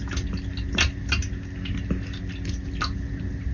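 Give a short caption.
Cat water fountain running.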